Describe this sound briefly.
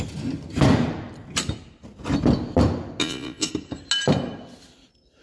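Metal hitch-adapter parts and a wrench clanking and knocking as they are handled and lifted: a run of sharp metal knocks, some ringing briefly.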